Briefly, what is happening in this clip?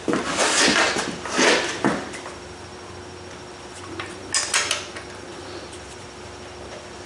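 Hand wrench turning the intake manifold bolts on a small-block Chevy 350 V8: bursts of short metallic clicks and clinks, with quiet pauses between, as the bolts are pulled up tight again after torquing.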